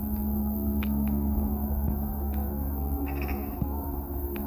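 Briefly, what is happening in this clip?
A distant helicopter's steady low drone, with insects buzzing near the microphone and faint scattered clicks.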